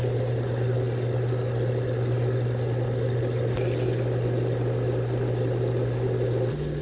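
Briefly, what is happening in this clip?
Irregular clicks and metal clinks of hand tools as nuts are tightened on a friction shock's arm linkage.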